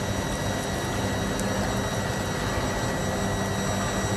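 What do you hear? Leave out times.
Steady electrical hum and hiss with a few faint high tones, unchanging throughout, and a few faint brief ticks.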